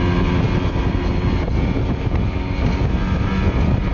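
Outboard motor running steadily as the boat is under way, its even engine note partly covered by a continuous rush of noise.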